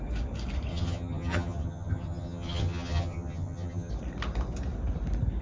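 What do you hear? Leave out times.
Cat crunching dry kibble from a metal tray.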